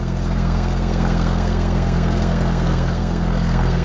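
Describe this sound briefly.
A 45 hp utility tractor's engine runs steadily under the seat while the tractor drives along carrying a round hay bale on its front loader.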